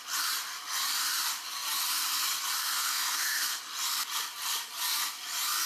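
WLtoys K969 mini RC drift car's small brushed electric motor whining as it drifts on a tiled floor. It swells and fades in repeated throttle bursts, about once a second.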